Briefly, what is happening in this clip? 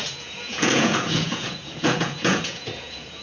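A thump as someone steps up onto a plastic stool.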